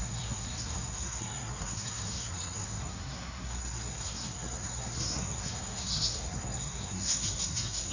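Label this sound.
insect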